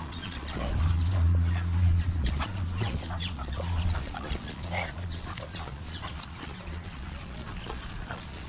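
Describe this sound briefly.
Dogs play-fighting on grass: scuffling and many quick clicks.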